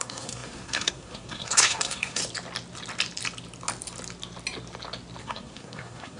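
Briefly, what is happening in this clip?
Close-miked mouth sounds of a person eating spicy black bean noodles: wet chewing and slurping with many small sharp clicks.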